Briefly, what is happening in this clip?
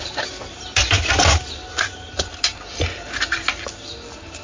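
Sheets of scrapbooking paper being handled and moved around on a work table: scattered rustles and light clicks.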